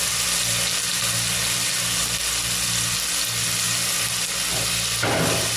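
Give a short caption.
Garlic, onion, tomato and ginger sizzling in hot oil in a stainless steel pot while a metal spatula scrapes and clicks against the pot as they are stirred.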